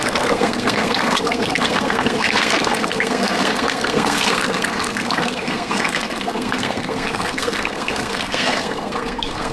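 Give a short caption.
Large metal pot of curry goat bubbling hard as a wooden paddle stirs it: a dense crackle of many small bursting bubbles and sloshing. The water is cooking off and the curry is reducing down to thick gravy, which the cook hears as the pot starting to sound more hollow.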